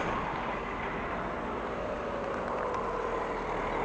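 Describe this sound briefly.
Road traffic, with cars going by.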